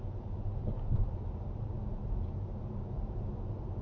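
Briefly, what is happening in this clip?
Car driving, heard from inside the cabin: a steady low rumble of engine and tyres on the road, with a few short knocks from the car going over bumps.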